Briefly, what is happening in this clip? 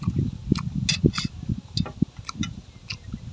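Close-up chewing of cow intestine soup.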